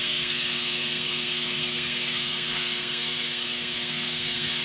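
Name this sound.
sizzling meat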